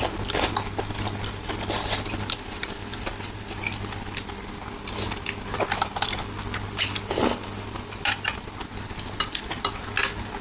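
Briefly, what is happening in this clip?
Close-up eating of instant noodle soup: chewing and noodles slurped, with metal forks and spoons clicking against ceramic bowls at irregular moments. A steady low hum runs underneath.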